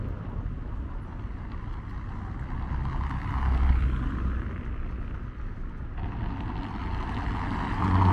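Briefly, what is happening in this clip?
Street traffic: cars passing one after another, their tyre and engine noise swelling and fading.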